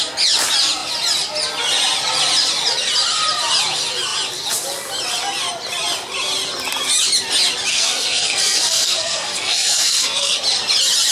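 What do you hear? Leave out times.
Many birds chirping and calling in a dense, continuous chatter among trees.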